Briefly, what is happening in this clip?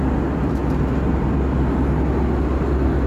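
Steady roar of airflow and jet engines heard inside an Airbus A320's passenger cabin in flight.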